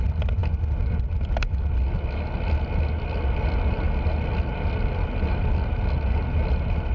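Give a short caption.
Wind buffeting a handlebar-mounted camera's microphone on a road bike rolling along a lane.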